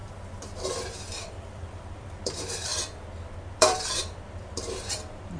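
Metal spatula scraping and knocking against an aluminium wok as the last of the stir-fried pork is scooped out: a few separate scrapes, with a sharper clank about three and a half seconds in, over a steady low hum.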